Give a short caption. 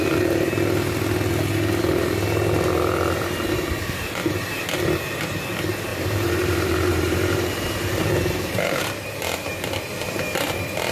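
Electric hand mixer running steadily with a constant high whine, its beaters whisking buttercream in a bowl, with occasional knocks.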